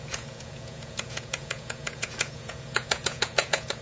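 Small sharp clicks of 00 buckshot pellets being placed by hand into an opened 12-gauge shotgun shell and settling against each other, sparse at first, then a quicker run of about five or six clicks a second near the end.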